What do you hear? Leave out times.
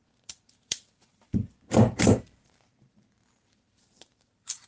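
Sharp metal clicks and knocks from handling an automatic numbering stamp.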